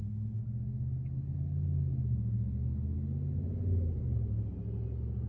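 Low, steady engine rumble with a deep hum, growing slightly louder toward the middle and easing near the end.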